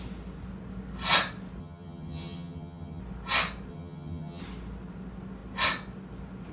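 A man's breathing, paced to a slow seated chest-raising exercise: three short, sharp breaths evenly spaced a little over two seconds apart, with softer breaths between them.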